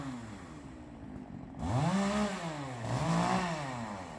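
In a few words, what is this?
chainsaw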